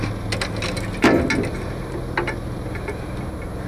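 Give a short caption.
Sub-compact tractor engine running steadily while the tractor pushes snow with a front blade.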